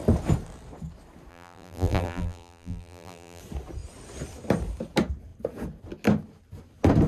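Rustling and knocking as gear is handled in a small wooden ice-fishing house, then several sharp plastic clicks and clacks as a hard rod case is unlatched and opened.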